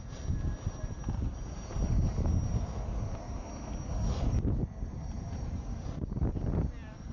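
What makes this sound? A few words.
wind noise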